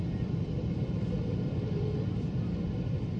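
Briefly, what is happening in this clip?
Jet airliner engine and airflow heard inside the cabin from a window seat beside the engine during the climb after takeoff: a steady, loud rumble with a low hum and faint steady higher tones.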